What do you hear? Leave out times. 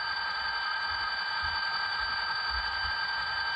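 ESU LokSound 5 Micro decoder's diesel engine sound through an N scale locomotive's tiny speaker, idling steadily with the locomotive stopped.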